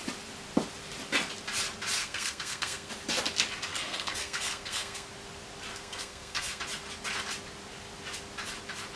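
Palette knife scraping and tapping as oil paint is mixed on a palette: an irregular string of short scrapes and clicks over a faint steady hum.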